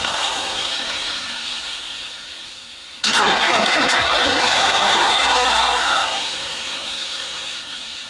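Starter cranking the 1952 M38A1 Jeep's F-head four-cylinder engine twice on a weak battery without it catching. The first try is already going and dies away over a few seconds. The second starts abruptly about three seconds in and slows and fades as the battery gives out.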